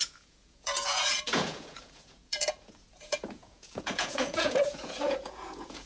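A spatula scrapes fried eggs from a frying pan onto china plates: a scrape about a second in, then scattered clinks and knocks of pan and plates, busiest around four to five seconds in.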